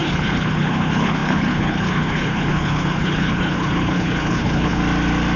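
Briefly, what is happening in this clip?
Vehicle engine running steadily at constant speed, an even drone with no revving or gear changes.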